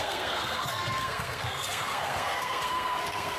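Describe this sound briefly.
Many overlapping voices of players and spectators talking and calling out, with a basketball bouncing on the hardwood court.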